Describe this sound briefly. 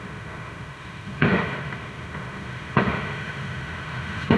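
Fireworks exploding in the sky, heard from indoors.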